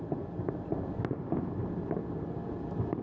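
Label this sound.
fireworks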